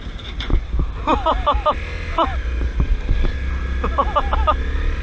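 Honda CRF250L's 250 cc single-cylinder engine running at low speed under a steady low rumble. Twice, a voice cuts in with a quick run of four or five short repeated calls.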